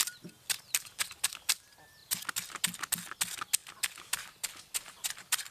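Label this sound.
fish scaling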